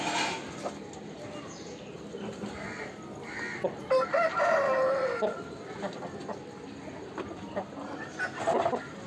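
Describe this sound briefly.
Aseel roosters crowing.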